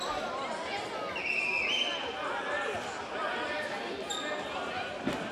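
Futsal play in an echoing sports hall: voices calling out, a brief high squeak about a second in, and a sharp thump of the ball being kicked near the end.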